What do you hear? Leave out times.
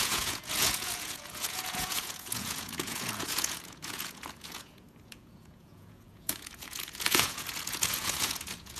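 Plastic courier bag crinkling and tearing in irregular bursts as it is cut open with a knife and pulled off a cardboard box.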